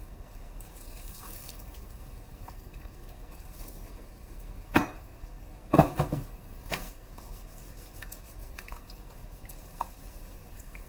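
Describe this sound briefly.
A pot of boiled macaroni being drained into a kitchen sink: water pouring and dripping.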